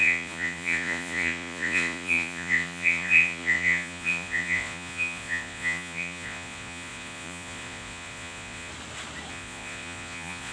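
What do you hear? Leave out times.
Female yellow-vented bulbul (trucuk) chattering: quick runs of short notes, a first short run.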